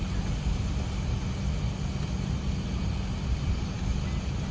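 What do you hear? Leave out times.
Steady low rumble heard inside the cabin of an Airbus A380 taxiing: the idling jet engines, airflow and rolling gear blending into an even drone.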